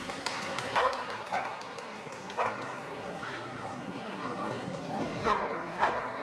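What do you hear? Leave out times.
Bearded collie barking again and again while running an agility course.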